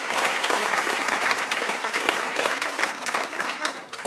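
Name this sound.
applause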